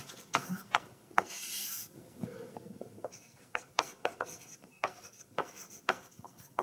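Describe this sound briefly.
Chalk writing on a blackboard: a quick run of taps and short scratches as the letters are formed.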